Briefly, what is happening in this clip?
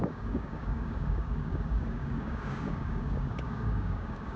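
Car driving along a road: a steady low engine hum and road noise.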